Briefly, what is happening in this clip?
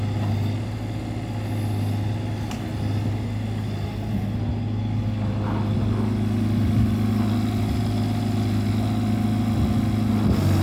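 Caterpillar 301.8C mini excavator's diesel engine running, its note rising and falling with the hydraulic load as the boom and bucket work, with a few sharp knocks.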